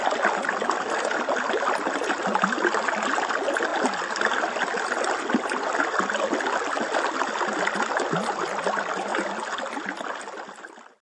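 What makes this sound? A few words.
stream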